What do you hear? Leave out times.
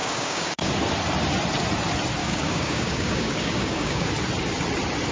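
Steady rushing noise of muddy floodwater surging down a street.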